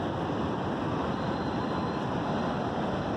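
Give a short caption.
Steady, loud rushing of floodwater pouring through the open spillway gates of Srisailam Dam and churning in the river below.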